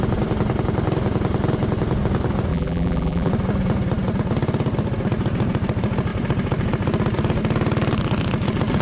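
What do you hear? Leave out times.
Single-cylinder Predator 212 kart engine running steadily as the kart slows off the dirt track into the pits, heard close up from the kart itself.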